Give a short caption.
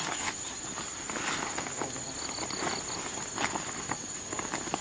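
Woven plastic sack rustling and crinkling as hands rummage inside it: irregular rustles with a couple of sharper crackles. A steady high-pitched insect drone runs underneath.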